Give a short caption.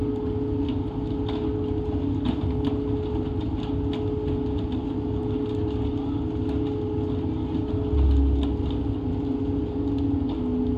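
Fishing boat's engine running steadily with a constant hum.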